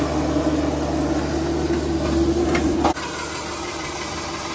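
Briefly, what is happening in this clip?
Kubota SCL1000 stand-on track loader's diesel engine running steadily under load while its hydraulic cover-up attachment spins and throws dirt back into a trench.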